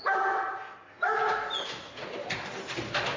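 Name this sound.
dog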